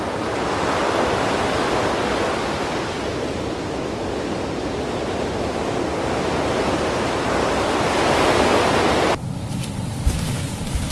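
Coastal wind-and-surf ambience: a steady rushing that swells and eases. About nine seconds in it cuts off abruptly to a quieter indoor background with a few scattered knocks and clicks.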